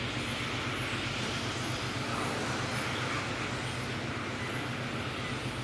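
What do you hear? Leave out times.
Electric 1/10-scale RC touring cars racing, their brushless motors giving high whines that rise and fall as the cars accelerate, brake and pass, over a steady low hum.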